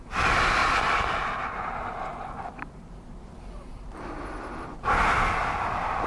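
Two long, breathy exhales close to the microphone: each starts suddenly and fades over about two and a half seconds, the first just after the start and the second about halfway through.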